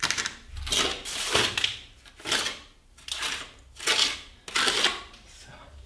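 Hand trowel scraping soft plaster onto the masonry of a door reveal in a series of short strokes, about one a second, laying on a very thin bonding coat.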